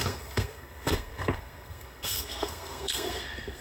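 Handling noise of a camera being moved and propped up on a desk: a few scattered soft clicks and knocks over quiet room tone.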